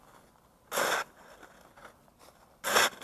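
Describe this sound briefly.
Snow shovel scraping and chopping at packed snow and slush on a road edge.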